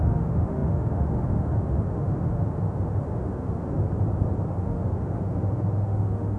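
Wind buffeting a camcorder's built-in microphone, a steady flickering rumble with a faint low hum underneath.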